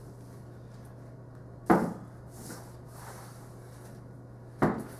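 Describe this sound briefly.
Irregular wooden knocks and thumps on a hardwood floor, about ten in all, from a broom being worked through a pile of hay and a person hopping on one bare foot, with brushy sweeping scrapes between them. A steady low hum runs underneath.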